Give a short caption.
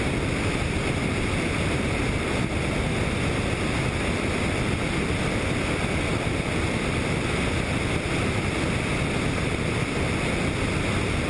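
Helicopter in flight: a steady, unbroken rushing noise of engine, rotor and air.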